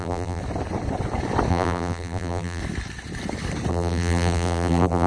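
Wind buffeting a phone microphone while skiing downhill, a rough, gusting rumble, with skis scraping over packed snow beneath it.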